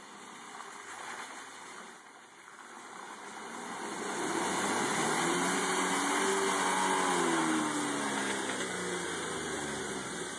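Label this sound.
jeep engine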